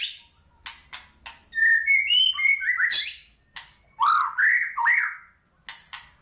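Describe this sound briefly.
White-rumped shama (murai batu) singing.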